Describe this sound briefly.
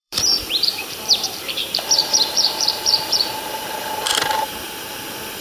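Small songbirds singing in quick, high trills, in bursts.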